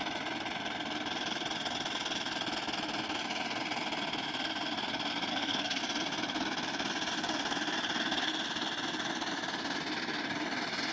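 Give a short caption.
1907 18-horsepower Avery undermounted steam traction engine running steadily under load while pulling a plow.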